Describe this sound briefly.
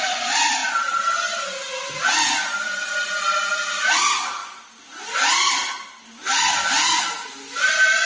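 Small FPV quadcopter's motors and propellers whining, the pitch rising and falling with the throttle.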